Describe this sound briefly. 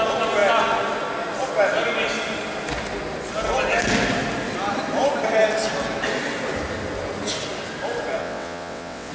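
Voices calling out in a sports hall during a wrestling bout.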